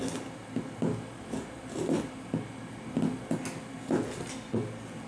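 Scissor tip scratching and picking at a paper seal sticker on a cardboard box: a run of short, irregular scrapes and taps.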